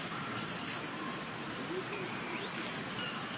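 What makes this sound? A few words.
animal call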